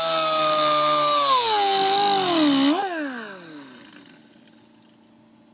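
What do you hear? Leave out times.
Small grinder with a cutoff wheel cutting into a van's sheet-metal floor: a loud whine that dips in pitch and recovers again and again.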